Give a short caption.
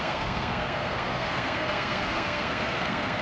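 Bombardier Global 7500 business jet's twin GE Passport turbofans running at taxi power: a steady jet rush with a thin whine held at one pitch.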